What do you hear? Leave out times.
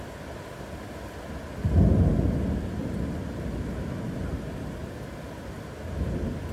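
Heavy rain falling steadily, with thunder.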